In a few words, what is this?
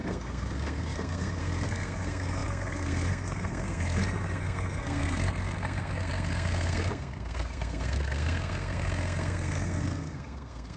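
backhoe loader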